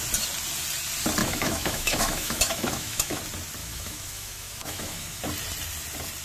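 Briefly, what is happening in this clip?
Cabbage and carrots sizzling in oil in a wok while a slotted spatula stirs and scrapes them against the pan.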